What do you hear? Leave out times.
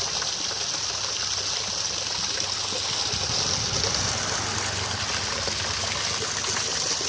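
Steady splash of water pouring down the side of an artificial waterfall made from a chestnut tree stump and falling into its stone-edged pool.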